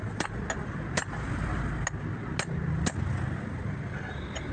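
Hand hammer striking the steel yoke and bearing cup of a truck propeller-shaft universal joint: about four sharp metallic blows with a short ringing tail, with a few lighter taps between, over a steady low background rumble.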